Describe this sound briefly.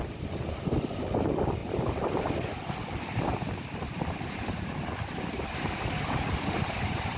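Rough surf breaking and washing over a concrete seawall.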